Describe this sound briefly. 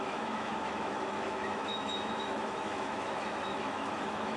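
Metal lathe running: the spinning chuck and headstock gear train give a steady mechanical drone made of several steady tones.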